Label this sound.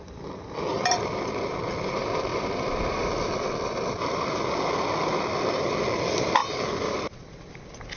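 camping stove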